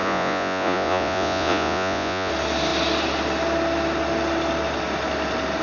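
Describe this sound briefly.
Diesel heavy equipment running steadily: a compact tracked excavator and trucks at work, with a pitched tone that rises and fades a few times over the engine drone.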